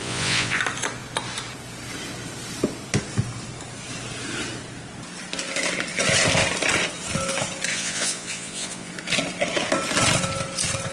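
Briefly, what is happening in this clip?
Kitchen prep sounds: strawberries tumbling and knocking into a glass bowl.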